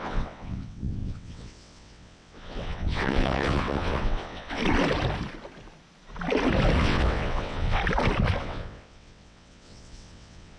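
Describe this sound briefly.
Stand-up paddleboard paddle strokes.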